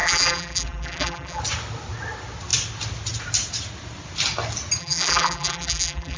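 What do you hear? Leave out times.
A Basenji's claws clicking on a concrete floor and its collar tags jingling as it moves around, in scattered short taps and rattles, over a faint low steady hum.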